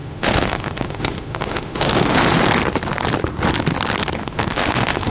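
Clear plastic poly bag crinkling and crackling in irregular bursts as hands squeeze and handle the flannel shirt sealed inside it, starting under half a second in.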